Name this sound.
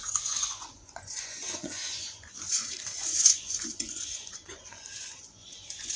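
chewing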